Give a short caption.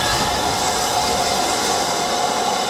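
BR Standard Class 5MT 4-6-0 steam locomotive standing still and letting off a steady, continuous hiss of steam, with no exhaust beats.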